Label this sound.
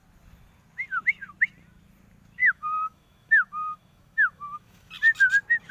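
whistling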